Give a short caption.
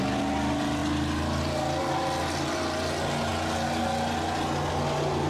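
Monster truck engine running loud and being revved.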